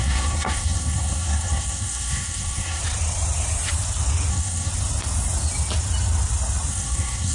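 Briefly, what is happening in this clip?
Outdoor bush ambience: a steady high hiss with a few faint, scattered bird chirps.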